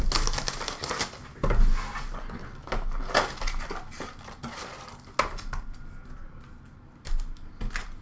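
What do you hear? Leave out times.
Hands opening a cardboard trading-card blaster box and pulling out its packs.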